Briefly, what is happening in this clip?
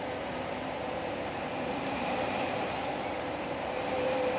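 Cat 336 excavator's diesel engine and hydraulics working under load as its demolition grapple pulls at and crunches through concrete and brick rubble, with a steady whine and scattered knocks and scrapes of debris.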